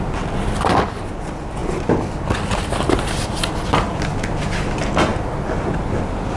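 Cardboard packaging being handled while unboxing: a rigid box's black insert lifted out and a card folder turned over, with several sharp knocks and taps of cardboard against the box and table.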